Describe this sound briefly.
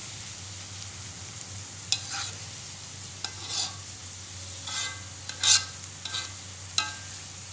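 Sliced shallots deep-frying in oil in a wok with a steady faint sizzle, while a metal spatula stirs them, knocking and scraping against the wok at irregular moments.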